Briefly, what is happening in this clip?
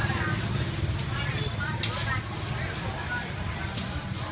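Busy street ambience: people talking in the background over a steady low rumble of traffic.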